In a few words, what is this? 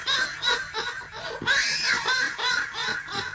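laughter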